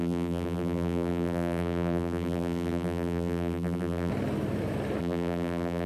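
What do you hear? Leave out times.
Helicopter hovering overhead, its rotor beating steadily.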